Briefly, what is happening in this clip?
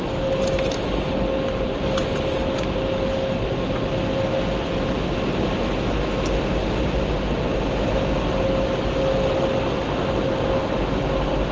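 Washtec WS240 tunnel car wash running, heard from inside the car: water spraying and streaming over the windscreen against the steady noise of the wash machinery, with a steady whine throughout.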